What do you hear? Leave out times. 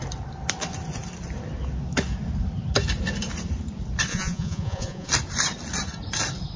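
Hot coals and rocks being shifted over a cooking pit: an irregular series of short clinks, knocks and scrapes.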